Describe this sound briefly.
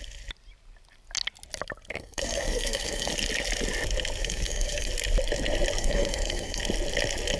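Water sloshing and rushing against a camera held underwater, a muffled, steady wash.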